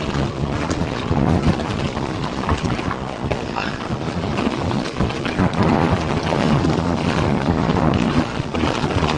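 SCOR 4060 ST mountain bike descending a dirt singletrack: tyres rolling over leaf-covered dirt and stones, with frequent sharp rattles and knocks from the bike over bumps. Wind buffets the microphone throughout.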